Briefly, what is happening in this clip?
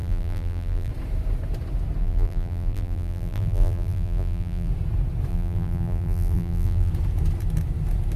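A car driving, heard from inside the cabin: a steady low rumble of road and engine noise.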